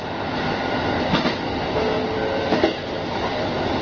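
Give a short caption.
Diesel railcar running along single track, heard from inside near the rear cab.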